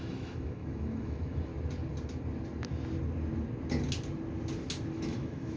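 KONE MonoSpace lift car travelling between floors: a steady low rumble with a faint hum from the drive. A few short sharp clicks come in the second half.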